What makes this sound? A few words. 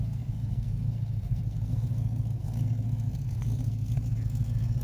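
car engine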